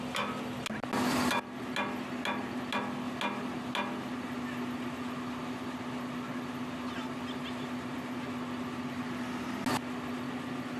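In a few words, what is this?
wrench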